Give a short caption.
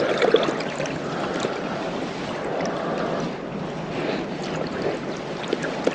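River water running steadily close by.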